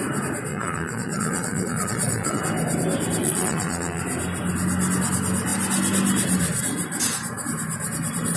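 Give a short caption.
Pencil shading on notebook paper.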